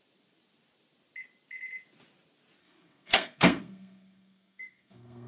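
Over-the-range microwave oven being started: a few short keypad beeps, two loud clacks, one more beep, then the oven starts running with a steady hum about five seconds in.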